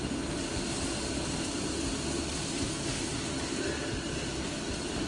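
Commercial gas wok burner running at high flame, a steady loud rushing noise, under a wok of stock at a rolling boil.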